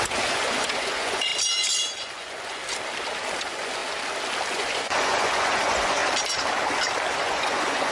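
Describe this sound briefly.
Stream water running steadily, with occasional sharp taps of a long knife cutting green bamboo on rock.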